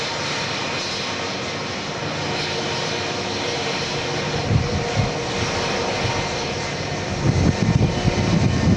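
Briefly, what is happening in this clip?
Jet airliner engines running at an airport, a steady hiss and whine with several high tones held throughout.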